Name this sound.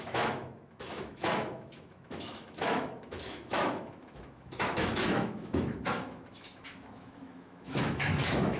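hammer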